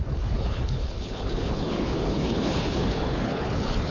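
Strong wind buffeting the microphone, a steady low rumble, over the hiss of ocean surf washing against a rocky shore.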